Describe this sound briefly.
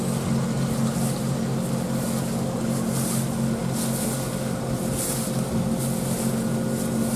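Steady electric hum of a standing EF63 electric locomotive's on-board machinery, a low multi-toned drone with a fainter high whine in it.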